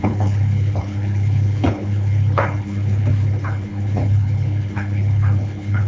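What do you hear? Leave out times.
Wooden spoon stirring vegetables and sauce in a wok, knocking and scraping against the pan in irregular clicks, under a low steady hum.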